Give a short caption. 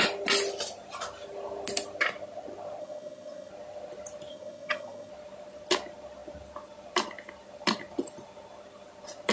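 Irregular small clicks and taps of hand work, a few of them sharper and louder, over a faint steady hum.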